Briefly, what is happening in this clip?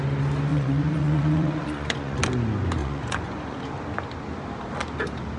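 A motor vehicle's engine humming as it passes.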